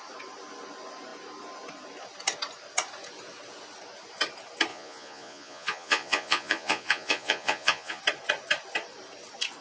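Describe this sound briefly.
Hand tools clicking and knocking on metal during work on a Scag Tiger Cub's steering linkage.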